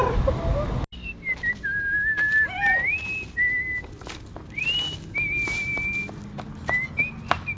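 A man whistling a tune, starting about a second in: clear single notes, some held, some sliding up or down into the next. Light scrapes and clicks of a long-handled tool working the dirt ground come through under it.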